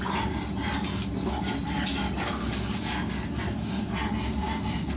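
Soft dog sounds from a wet Alaskan Malamute: faint short sounds at irregular intervals over a steady low background.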